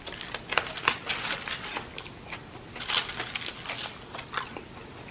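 A mouthful of lamb gyro in pita being chewed, with scattered short clicks and smacks from the mouth.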